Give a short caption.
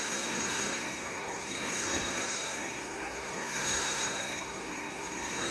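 Cordless stick vacuum running on carpet: a steady high motor whine, with the suction noise swelling and fading as the motorized brush head is pushed and pulled across the pile.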